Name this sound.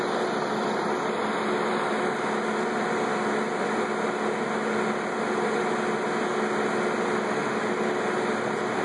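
engine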